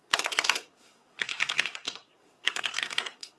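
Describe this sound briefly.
Loud clicking of a Bluetooth computer keyboard being typed on. Scattered single keystrokes come first.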